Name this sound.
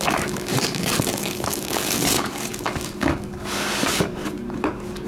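shrink wrap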